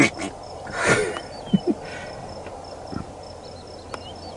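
Insects trilling steadily in a high, evenly pulsed note, with a few short falling chirps over it. Two brief rushes of noise stand out, one right at the start and another about a second in.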